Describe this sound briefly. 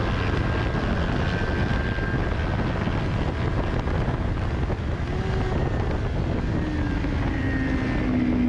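Heavy wind rush on the microphone of a racing motorcycle at speed, with the 2020 Kawasaki Ninja 400's parallel-twin engine underneath, its note falling and rising through the gears.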